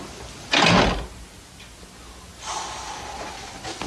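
A room door being shut: a sharp knock at the very start, then the louder thud of the door closing under a second later.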